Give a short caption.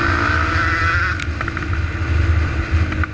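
Dirt bike engine running while riding a dirt trail, its revs repeatedly rising and falling as it accelerates and shifts gear, over a low wind rumble on the microphone and a few knocks from the bumpy track.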